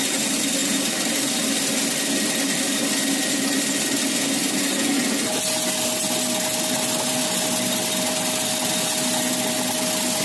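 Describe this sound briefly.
Metal lathe running while boring the bore of a bronze centrifugal pump part.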